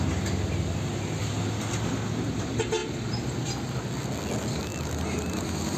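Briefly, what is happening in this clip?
A Mitsubishi Fuso tanker truck's diesel engine running with a low, steady rumble as the truck drives past in road traffic.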